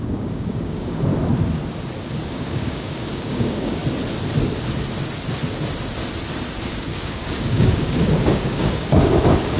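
Thunderstorm: steady rain hiss with low rolling thunder underneath, swelling about a second in and rumbling loudest near the end.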